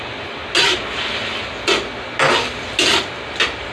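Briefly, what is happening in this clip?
A metal spatula clinks and scrapes against a wok while stirring food: about a dozen sharp, irregularly spaced knocks over a steady hiss from the pan on the gas burner.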